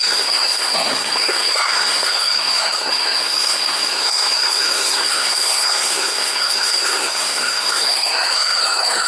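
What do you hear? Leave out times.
Bells clinking faintly and irregularly over a steady high-pitched drone and a soft hiss, with a few sharp clicks.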